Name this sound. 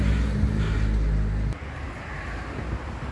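engine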